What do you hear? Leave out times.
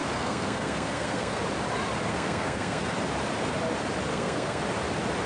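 Water pouring over a concrete weir into churning whitewater: a steady, even rushing with no breaks.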